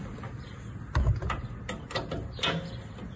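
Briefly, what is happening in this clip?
A few metallic clinks and knocks of hand tools.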